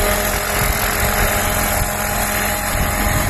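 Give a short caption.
Roban 800-size Airwolf electric scale RC helicopter running: a steady motor whine over rotor noise, made of several constant tones.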